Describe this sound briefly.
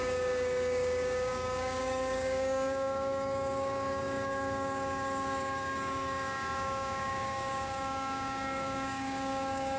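Rexroth A4VG125 hydrostatic axial-piston pump running on a test stand at about 1,790 rpm.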